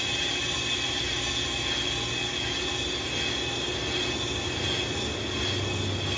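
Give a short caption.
Brake lathe refacing a brake rotor: the cutting bit on the spinning disc face gives a steady, high-pitched metallic squeal over a lower machine hum.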